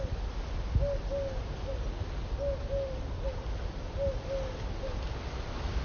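A bird's soft hooting call: a three-note phrase of two longer notes and a shorter one, repeated about every one and a half seconds, stopping about four and a half seconds in. Under it a low wind rumble, with a dull thump about half a second in.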